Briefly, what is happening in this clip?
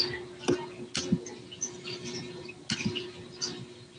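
Scattered sharp clicks at a computer, four of them louder than the rest, with faint rustling between, as someone works the machine.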